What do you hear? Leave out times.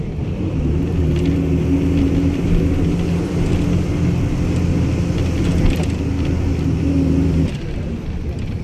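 Engine and road noise of a moving vehicle heard from inside it: a steady, low engine drone under a hiss of road and wind noise.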